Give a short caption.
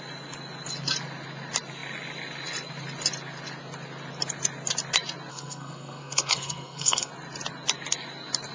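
Wood fire crackling: irregular sharp pops and snaps, some in quick clusters.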